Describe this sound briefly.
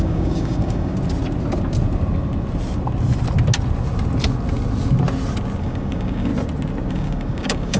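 Steady low road and engine rumble inside a moving car, with a few light clicks.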